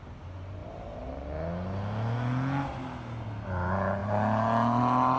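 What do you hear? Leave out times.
Car engine accelerating, heard from inside the cabin.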